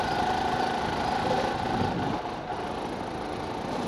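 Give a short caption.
Racing kart engine heard from on board while lapping, its pitch rising and falling as the kart speeds up on the straights and slows for corners.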